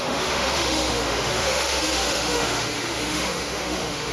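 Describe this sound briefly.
A pack of dirt modified race cars running a heat race, engines revving hard through the turns.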